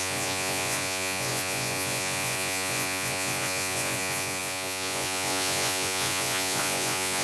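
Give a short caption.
Pot of corn on the cob boiling hard in coconut milk and water: a steady bubbling with many small pops at the surface, over a low steady hum.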